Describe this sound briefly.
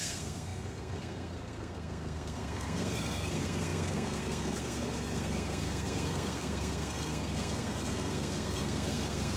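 Bus interior on the move: the engine's steady drone under a constant rattling of loose interior parts.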